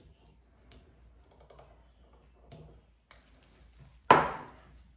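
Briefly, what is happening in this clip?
Small metal bicycle-pedal parts and a hand tool being handled, with scattered soft clicks and taps.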